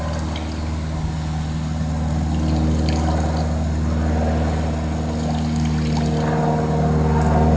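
A steady low mechanical hum of a motor or engine running, swelling slightly about two and a half seconds in and again near the end, with a few faint ticks above it.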